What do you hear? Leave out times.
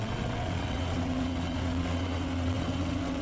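Heavy diesel truck engine working hard with its wheels stuck in deep mud, its note rising and dipping as the throttle changes. A reversing alarm beeps steadily over it.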